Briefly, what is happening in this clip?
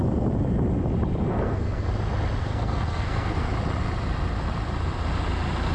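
Vehicle engine running steadily while travelling along a dirt road, with road and wind noise.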